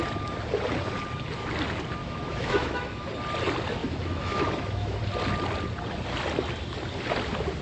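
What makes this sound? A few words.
wading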